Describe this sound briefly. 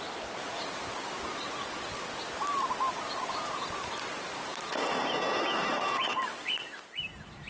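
Small birds singing.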